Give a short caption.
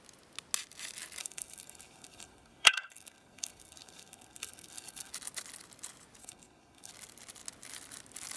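Irregular bursts of crinkling and rustling while seasoning is added to instant noodles and they are mixed by hand on a metal tray.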